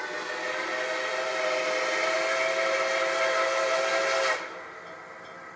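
Steam locomotive whistle blowing one long blast of about five seconds: several tones sounding together over a hiss of steam. The pitch slides up slightly as it opens, and the blast cuts off sharply.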